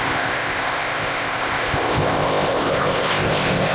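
Eurofine electric high-pressure washer running, its motor and pump humming steadily while the gun sprays a hissing jet of water onto a car's panels and wheel. The spray noise grows a little louder and brighter in the second half.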